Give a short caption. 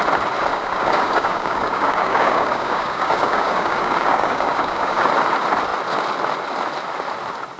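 Rain drumming on a car's roof and windshield, heard from inside the car as a loud, steady hiss of many small drops.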